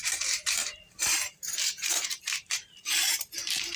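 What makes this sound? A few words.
knife cutting fruit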